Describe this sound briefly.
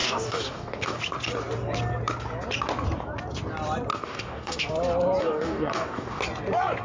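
Pickleball paddles striking the plastic ball: a string of sharp pops at irregular intervals through a rally, with people talking in the background.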